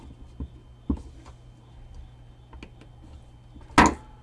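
Handling noise of a brake caliper and hand tools on a workbench: a few light clicks and taps, then one loud knock about four seconds in as the caliper and screwdriver are set down on the bench. A steady low hum runs underneath.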